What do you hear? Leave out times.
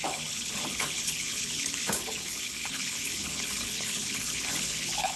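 A few short high-pitched chirps.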